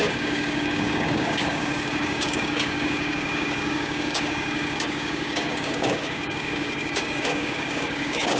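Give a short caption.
John Deere X738 garden tractor's three-cylinder diesel engine idling steadily, with several sharp knocks over it.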